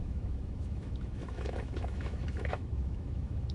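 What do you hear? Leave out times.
Road noise inside a moving car's cabin.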